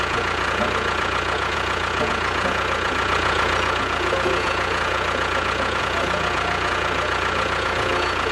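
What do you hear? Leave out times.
Tractor engine running steadily at an even, idle-like pace.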